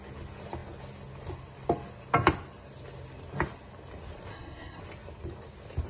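Wooden spatula stirring a thick cream pasta sauce in a frying pan: soft scraping with a few short knocks against the pan, the loudest a quick cluster about two and a half seconds in.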